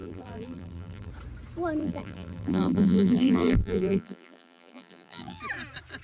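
Water trickling from a small outdoor drinking fountain onto stone, with a sharp click about three and a half seconds in.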